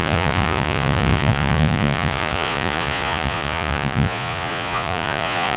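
Small waves washing onto a sandy beach, with wind buffeting the microphone in gusts that stop about four seconds in.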